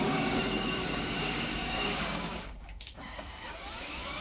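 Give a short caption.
Children's ride-on toy Lamborghini car revving.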